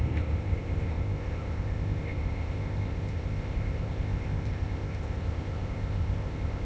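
John Deere 8RX track tractor heard from inside its cab: the engine drones steadily under load while pulling a disk through wheat stubble, with a low hum and a faint high whine.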